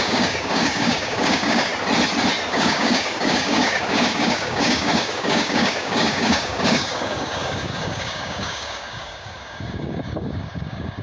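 Express train's passenger coaches passing close by at speed: an even clickety-clack of the wheels over the rail joints, about two beats a second. About seven seconds in the clatter stops as the last coach goes by, leaving a quieter steady rumble.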